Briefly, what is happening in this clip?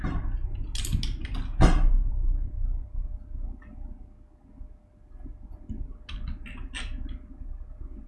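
Typing on a cheap wireless computer keyboard.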